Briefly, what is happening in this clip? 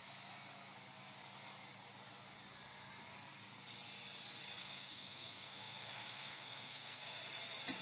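Water spraying hard from a hand-held spray wand onto fabric dog beds: a steady hiss that gets louder and quieter in stretches as the trigger is worked and the jet moves across the beds, over a faint steady machine hum.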